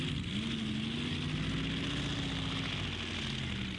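Light Modified pulling tractor's engine running loud at full throttle while hauling the sled. Its note climbs slightly at first, then drops over the last second or so.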